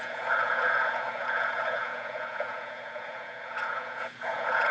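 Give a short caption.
Playback of an EVP recording: a fluctuating rushing, washing noise over a faint low hum, the sound the investigator calls the "Vortex wash".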